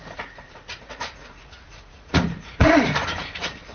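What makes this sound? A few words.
punching bag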